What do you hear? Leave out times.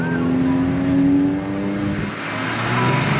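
Several lowered custom cars driving slowly past in turn, their engines and exhausts revving, the pitch rising and falling as each one pulls away.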